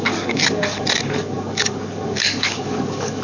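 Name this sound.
scissors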